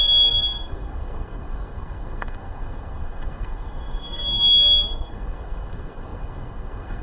Yorkshire Sculpture Park - Squeaky Gate in Yorkshire
A wonderful squeaky gate...
22 May 2010, ~13:00